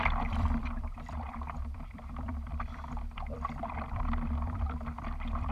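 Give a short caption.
Water sloshing and lapping against a kayak hull, over a steady low rumble, with a few light knocks.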